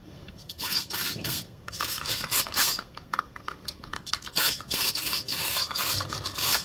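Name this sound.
scraping tool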